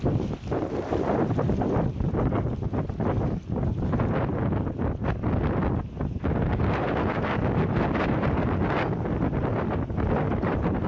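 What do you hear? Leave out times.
Wind buffeting the microphone over the wash of choppy river water.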